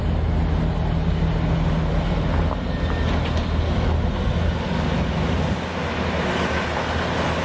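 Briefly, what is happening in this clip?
Mini excavator's diesel engine running steadily, a low drone with a noisy rattle over it.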